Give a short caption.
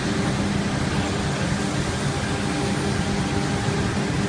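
4-axis CNC router with a swing head running a machining job: the spindle motor hums steadily over a constant hiss of cutting.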